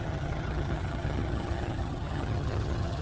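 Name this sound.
forklift engine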